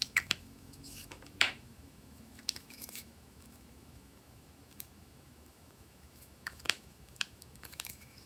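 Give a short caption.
Scattered sharp snips and clicks of metal scissors cutting pieces off a lipstick, with light taps and rustles of small tubes and tools being handled.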